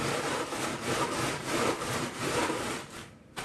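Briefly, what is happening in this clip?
Wooden rolling pin rolled back and forth over a sealed plastic bag of sour cream and onion potato chips, crushing them toward fine crumbs.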